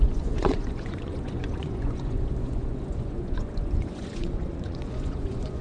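Water lapping and splashing around a small fishing boat as a net is lifted over a brush park of cut mangrove branches, with a few short splashes, the sharpest about half a second in. A low rumble runs underneath, and a faint steady hum comes and goes.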